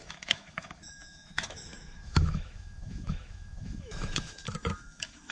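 Scattered light clicks and clinks of an electric-fence gate handle's metal hook being unhooked and handled against its plastic grip and insulator, with a few soft thumps of steps on grass.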